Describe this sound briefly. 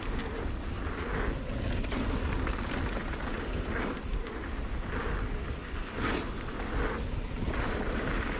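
Mountain bike riding down a gravel flow trail, picked up by a camera on the bike: steady rush of tyres and wind over the microphone, broken by frequent rattles and knocks as the bike rolls over bumps.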